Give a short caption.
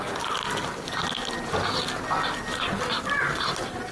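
Cat chewing and cracking raw chicken feet: an irregular run of sharp crunches and clicks.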